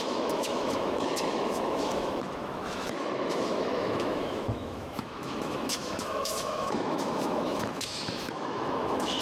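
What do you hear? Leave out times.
Tennis rally on an indoor court.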